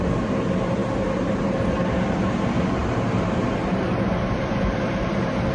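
Steady ambience of an underground metro platform with no train in: an even rumble and hum of station ventilation and distant rail noise, with a faint constant tone running through it.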